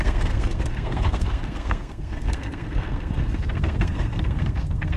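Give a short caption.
Downhill mountain bike riding fast down a rough dirt trail: a steady low rumble of tyres and wind buffeting the action camera's microphone, with rattling and knocks from the bike over the bumps.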